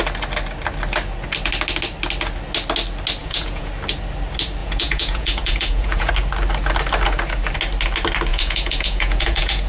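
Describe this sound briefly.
Keys of a handmade left-hand gaming keypad being pressed rapidly and irregularly, like fast typing: a dense run of clicks, some louder than others, over a faint low hum.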